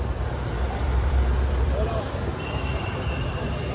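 Busy street-market ambience: a steady low rumble of road traffic under background voices, with a thin high steady tone held for about a second near the end.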